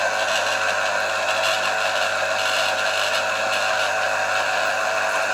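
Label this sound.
citrus juicer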